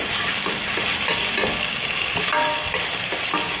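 Sliced onions sizzling in oil in a non-stick pan, stirred with a wooden spatula that scrapes and taps the pan about twice a second.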